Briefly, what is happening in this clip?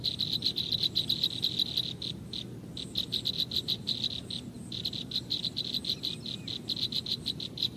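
Insects trilling.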